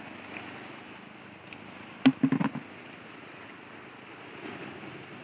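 Surf washing against sea rocks, a steady rushing noise with wind on the microphone. A little over two seconds in, one sharp knock followed by a brief cluster of short thumps.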